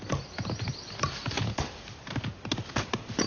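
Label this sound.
knocks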